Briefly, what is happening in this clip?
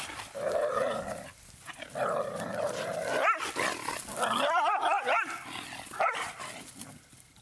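Puppies play-fighting, growling and barking, with wavering growls and yips.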